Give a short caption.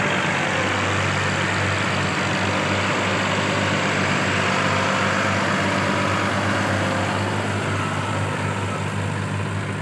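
New Holland Dabung 85 tractor's diesel engine running steadily under load as it drags a laser land leveller across loose soil, with a steady rushing noise above the engine note.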